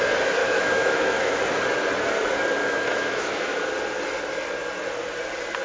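Steady mechanical hum with a thin high whine above it, easing slightly toward the end.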